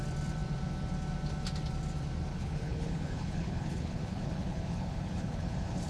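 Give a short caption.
Boston & Maine EMD F7A diesel locomotive 4266 heard from inside its cab, running steadily with a low engine rumble and a faint whine.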